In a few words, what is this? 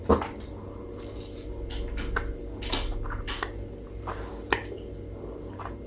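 hard candy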